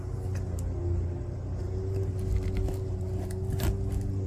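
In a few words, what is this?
motor hum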